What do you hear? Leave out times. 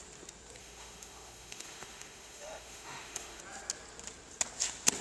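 Wrestlers' shoes and bodies working on a gym mat, with scattered thuds and clicks and background crowd voices.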